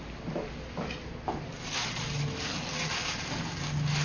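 A cocker spaniel eating meat off a plate, chewing and licking with wet smacks and clicks that grow busier from about two seconds in. A low hum comes in near the end.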